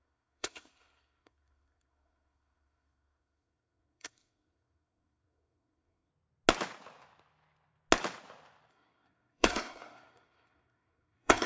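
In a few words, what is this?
gunshot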